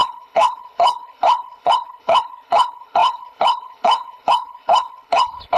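White-breasted waterhen call: a short note repeated very evenly, about twice a second, with a faint steady tone underneath. It is a looped calling recording of the kind played to lure waterhens to a trap.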